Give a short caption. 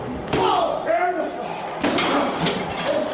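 A backstage wrestling brawl: men shouting and yelling, with four sharp slams of bodies striking walls, floor or equipment cases.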